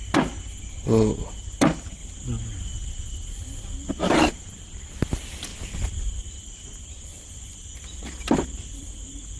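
Three sharp knocks on a wooden boat deck while a large sembilang catfish is handled on it, with a couple of short vocal sounds between them and a faint steady high whine throughout.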